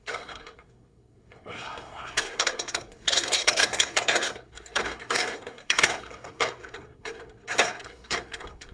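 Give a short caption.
A claw hammer driving in the nail of a cable clip that holds a coax line to a stucco wall.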